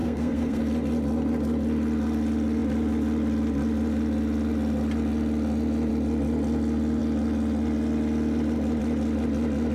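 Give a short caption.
Pro Street drag motorcycles idling while stationary, a loud steady engine drone made of several even tones.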